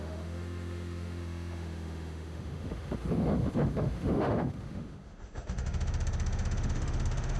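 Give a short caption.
A Hero Maestro scooter's small engine running and revving in bursts while its rear wheel spins, stuck in deep mud. There are abrupt changes where clips are cut together.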